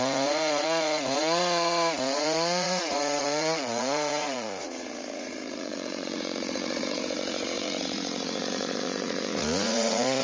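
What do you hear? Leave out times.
Two-stroke chainsaw cutting into a large tree trunk, its engine pitch rising and sagging over and over as the chain bogs down and frees in the wood.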